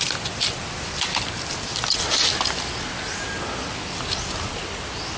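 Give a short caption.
Footsteps over dry leaf litter and soil.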